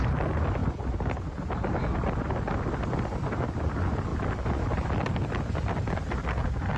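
Strong tropical-storm wind buffeting the microphone in a heavy, crackling rumble, with surf breaking on the beach behind it.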